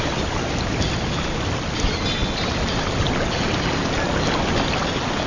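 Steady rushing and splashing of water, with faint high tones coming and going and a few small ticks.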